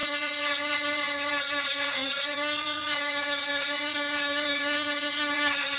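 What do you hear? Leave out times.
Cox Teedee .049 glow engine running flat out at about 19,500 rpm, swinging a 5x3 APC propeller.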